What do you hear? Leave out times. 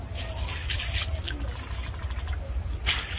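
Water trickling and splashing off a wet cast net as it is lifted and gathered by hand in shallow water, in two bursts.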